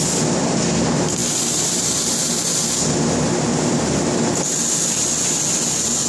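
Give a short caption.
Electric arc welding on steel frames.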